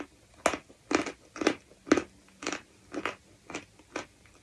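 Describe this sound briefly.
Biting into a large lump of dry chalk.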